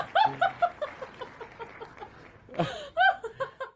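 A woman laughing hard in quick, high-pitched bursts: one run of laughter right at the start and another about three seconds in.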